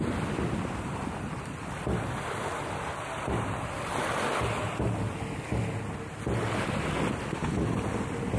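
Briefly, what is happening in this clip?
Wind buffeting the microphone over the sound of sea water, with a few sharp knocks scattered through.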